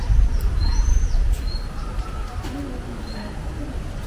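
A small bird calling in short, high, single-pitched chirps, repeated irregularly about every half second, over a low steady background rumble.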